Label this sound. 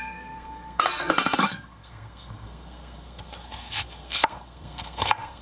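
knife chopping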